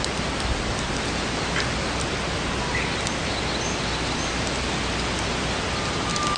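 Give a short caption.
Wood fire in a small titanium camp stove crackling faintly, with sparse sharp pops.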